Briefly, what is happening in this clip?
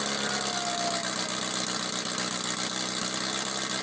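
Freshly rebuilt air-cooled Volkswagen flat-four race engine on its first run.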